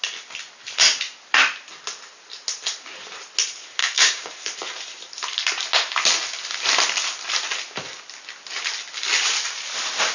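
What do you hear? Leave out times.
A small retail product box being handled and opened by hand: scattered sharp clicks and cracks.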